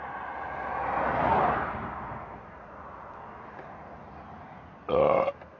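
Steady background noise that swells and fades about a second in. Near the end comes a short, loud, throaty vocal sound from the person filming.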